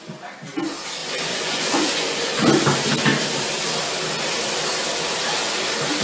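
A steady rushing hiss comes in about a second in and holds, with a few faint, short low sounds around the middle.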